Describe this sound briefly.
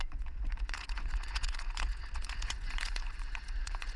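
Strong storm wind buffeting the camera microphone, with rain crackling.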